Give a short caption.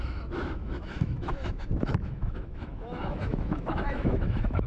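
Running footsteps and ball touches on artificial turf close to a body-worn camera, with the wearer's breathing and brief shouts from players.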